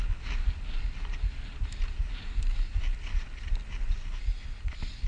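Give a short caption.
Wind buffeting an action camera's microphone on a fast road-bike descent: a heavy, gusting low rumble with a fainter hiss above it.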